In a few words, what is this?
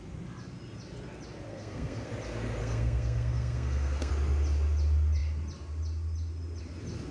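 vehicle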